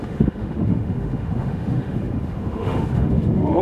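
Wind buffeting the microphone on a small fishing boat at sea, a dense low rumble throughout. Near the end a person gives two short exclamations.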